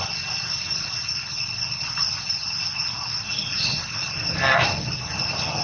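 Steady chorus of insects: several high-pitched tones held level. A brief louder sound comes about three-quarters of the way through.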